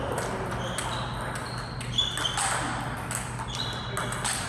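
Table tennis rally: the celluloid-type plastic ball clicking off the bats and the table in an uneven run of about two hits a second, many clicks leaving a short high ring, as flat forehand slaps are played.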